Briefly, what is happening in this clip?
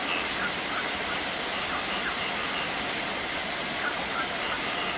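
Rain pouring onto a wet concrete courtyard and splashing from a small waterfall over rocks: a steady, even rushing hiss. Clusters of short, high chirps come and go over it.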